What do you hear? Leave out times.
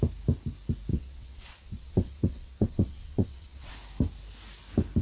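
Marker pen writing on a whiteboard: a string of short, soft, irregular taps as the tip meets the board letter by letter.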